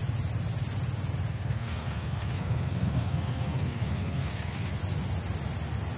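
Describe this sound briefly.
Insects in the swamp vegetation keep up a steady high-pitched buzz over a low engine rumble.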